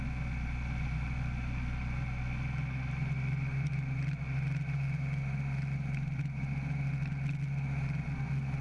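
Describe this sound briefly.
Kawasaki SXR 800 stand-up jet ski's two-stroke twin engine running at a steady pace under way, loud and even throughout, over a rush of water noise.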